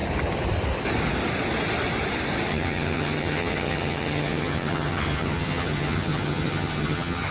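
Small waves breaking and washing over a rocky, stony shore, a steady rush of surf, with wind buffeting the microphone in low gusts.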